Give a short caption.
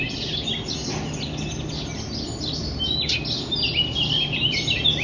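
Songbirds singing and chirping, several at once in a dense overlapping chorus of quick high trills and chirps, over a steady low hum.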